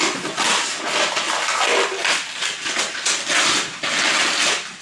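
Irregular knocks and rustles of objects being handled, a handful of sharper ones scattered through, the loudest about two-thirds of a second in.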